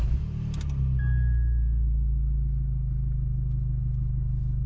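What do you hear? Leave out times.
Abarth 595 Pista's 1.4-litre turbocharged four-cylinder starting up through its Record Monza exhaust.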